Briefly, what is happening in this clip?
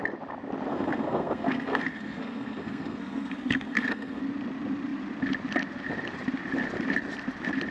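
Steady rush of wind over the microphone and tyre noise from a moving bicycle on asphalt, with a low hum throughout.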